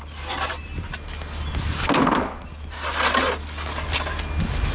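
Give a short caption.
Empty wooden pallets being pulled off a stack and dropped onto paving.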